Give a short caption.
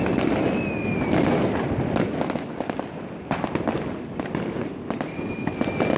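Fireworks going off all around: a steady barrage of sharp bangs and crackles, with several whistling fireworks falling in pitch.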